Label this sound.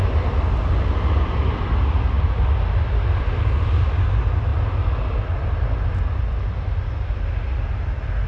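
jet airliner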